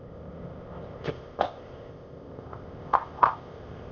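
A few sharp plastic clicks and knocks from a battery-powered motion-sensor LED light being handled, taken out of its mount and turned. The strongest click comes about one and a half seconds in.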